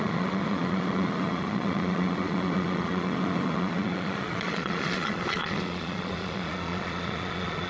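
Steady drone of a light aircraft's engine and propeller heard from inside the cabin, with a constant low hum. A few sharp knocks about five seconds in.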